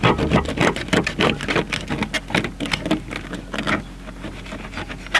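Knife sawing through the crisp crust of a freshly baked damper loaf: a quick, irregular run of dry crunching crackles for about four seconds, then a few scattered ones as the cut finishes.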